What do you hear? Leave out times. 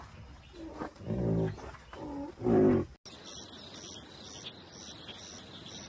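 Rhinoceros giving deep, drawn-out grunting calls, several in a row.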